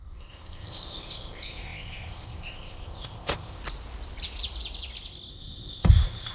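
Songbirds chirping in repeated quick high trills over a low rumble, then two deep booms, each falling in pitch, under a second apart near the end.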